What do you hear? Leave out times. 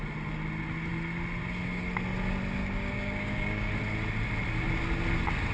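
Audi RS4's 4.2-litre V8 heard from inside the cabin under way, with steady road and wind noise.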